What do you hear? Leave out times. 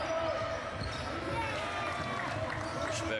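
Live basketball game sound in a large indoor hall: the ball bouncing on the court, with a continuous mix of players' and spectators' voices.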